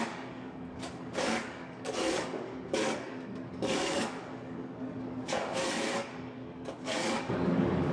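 Long-handled scraper pushed over a wet, manure-covered concrete floor in short strokes, about eight rough scrapes, over a steady low hum.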